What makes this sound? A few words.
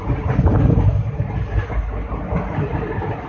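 passing train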